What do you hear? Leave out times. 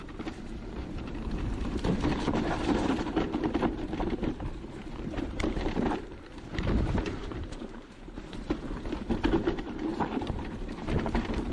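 Merida eOne-Sixty electric mountain bike ridden over a rough trail.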